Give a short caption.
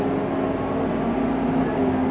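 Scania K230UB city bus heard from inside the passenger cabin on the move: a steady engine and drivetrain hum, with tones that rise and fall as the bus changes speed.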